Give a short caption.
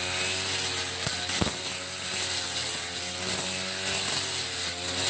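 Backpack brush cutter engine running under load while cutting thick grass.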